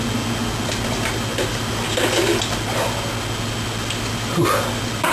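Someone drinking broth from a plastic bowl: faint sips and swallowing clicks over a steady low hum. Near the end come a short low grunt and a brief, louder noisy burst.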